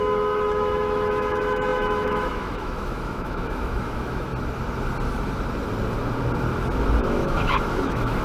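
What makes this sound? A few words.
car horn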